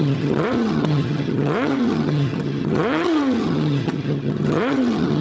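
Suzuki Hayabusa Gen 3's inline-four engine revved through an Akrapovic full exhaust system: about four sharp throttle blips, each rising in pitch and falling back to idle, the longest one about two and a half seconds in.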